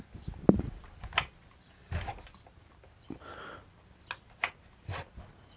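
Husqvarna 359 chainsaw's recoil starter rope pulled by hand against compression, the engine not firing: a few short, quiet pulls and knocks as the 60 cc engine is turned over to show that it has plenty of compression.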